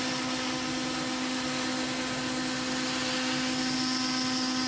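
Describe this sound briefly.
CNC router spindle running steadily while a 6 mm chamfer tool cuts a 0.4 mm chamfer on a 6061 aluminium part, with the hiss of the mist coolant spray. Higher cutting tones come and go over the steady spindle tone as the tool works around the part.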